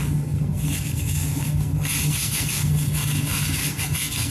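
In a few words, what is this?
paper wrapper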